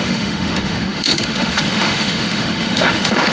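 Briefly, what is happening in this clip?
Boat's outboard motor running steadily at trolling speed, a low even hum.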